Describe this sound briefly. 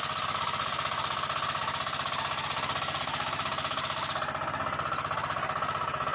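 Walk-behind rotary tiller's small engine running steadily under load with a rapid knocking beat as the tiller works the dirt.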